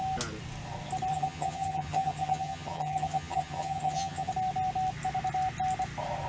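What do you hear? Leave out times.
Morse code (CW) tone from a ham radio transceiver: one steady pitch keyed on and off in quick dots and dashes, with a steady low hum underneath.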